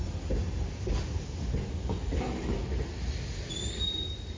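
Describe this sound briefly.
Container wagons of a long freight train rolling past: a steady low rumble of steel wheels on rail, broken by irregular clacks as the wheels cross rail joints.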